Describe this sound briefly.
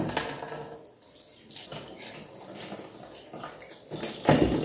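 Kitchen tap running into a stainless steel sink while hands rinse and rub a butternut squash and carrots in a plastic colander.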